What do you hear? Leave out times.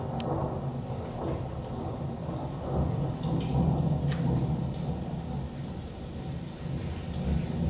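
Recorded rain-and-thunderstorm soundscape played over a theatre's speakers: a steady low rolling rumble under a crackling patter of rain.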